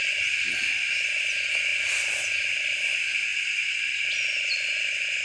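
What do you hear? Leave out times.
A steady, high-pitched insect chorus, droning without a break, with a few faint short chirps over it.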